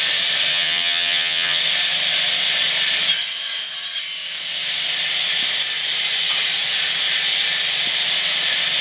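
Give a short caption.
Double-head circular cutting saw for pallet stringers running with a steady high whine and a low hum.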